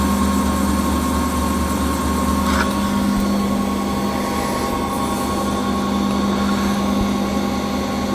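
The 24-volt gear motor of a slow-speed carbide grinder running steadily, a low, even hum with a faint higher whine, as the diamond lap turns at about 240 rpm.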